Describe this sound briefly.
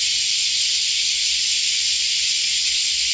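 A chorus of cicadas making a steady, high-pitched buzzing drone.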